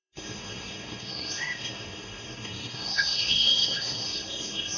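Rainforest ambience: several birds chirping and whistling over a steady background hiss, starting just after a moment of silence and busiest about three seconds in.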